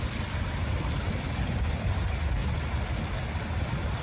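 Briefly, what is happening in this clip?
A small pond fountain: water spouting up and splashing steadily over flat stones and back into the pond. Low, uneven rumbles of wind on the microphone sit underneath.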